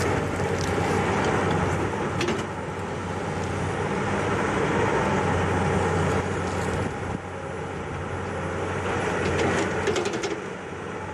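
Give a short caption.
Komatsu hydraulic excavator's diesel engine running steadily as it digs a ditch, its level rising and falling as the arm and bucket work, with a few knocks along the way.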